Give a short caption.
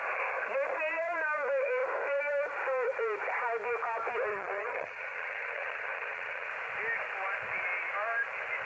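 Voices on lower sideband on the 40 m amateur band, heard through an HF transceiver's speaker: garbled and unintelligible, cut off above about 3 kHz, with steady hiss behind them.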